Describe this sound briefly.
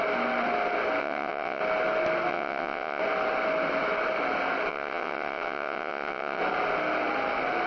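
JT65 amateur digital-mode signals received in SSB on a Tecsun PL-600 shortwave radio.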